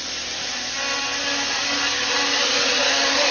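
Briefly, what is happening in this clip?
Quadcopter's four electric motors and propellers buzzing in flight, growing louder as it comes down close over the paving.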